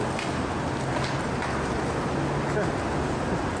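Steady outdoor city ambience with a wash of traffic noise, and a short laugh near the end.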